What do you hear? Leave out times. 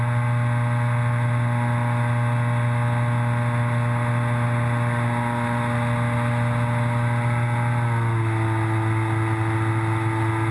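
Electric motor and propeller of a Dynam Cessna RC model plane, heard from a camera mounted on the airframe, running at a steady pitch.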